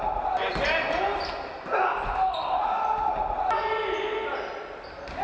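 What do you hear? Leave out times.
Live basketball game sounds in a large gym: a ball bouncing on the wooden court with sharp thuds, and players' voices calling out, all echoing in the hall.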